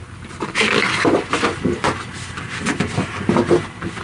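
Sheets of drawing paper being handled and pulled away against a picture frame: a run of light paper rustles and taps, starting about a second in.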